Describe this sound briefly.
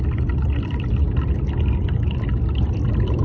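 Water pouring and splashing steadily, with a low rumble underneath.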